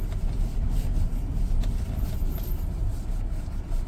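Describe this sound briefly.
SsangYong Rexton Sports Khan pickup driving off-road.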